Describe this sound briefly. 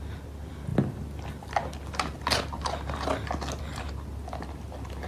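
Husky crunching and chewing dry dog treats.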